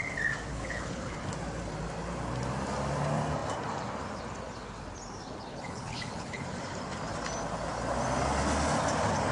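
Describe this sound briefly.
Car engines revving up and down through tight turns on cobblestones.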